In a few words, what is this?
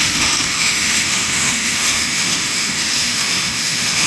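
toy train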